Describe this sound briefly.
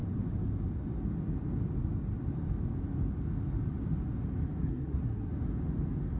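Boeing 737-800 heard from inside the passenger cabin at takeoff and initial climb: the CFM56 jet engines at high thrust and the airflow make a steady, loud, low rumble that holds even throughout.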